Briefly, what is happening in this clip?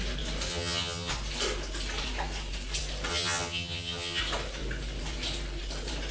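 Kitchen work: scattered light clicks and clatters over a steady low hum.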